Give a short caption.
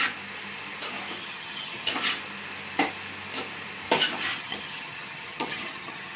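Metal spoon stirring and scraping egg fried rice in an aluminium kadai.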